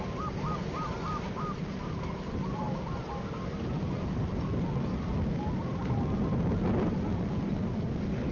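Many zebra doves (perkutut) cooing from their hanging cages, with runs of short rolling notes that overlap one another. A loud steady low rumble lies underneath.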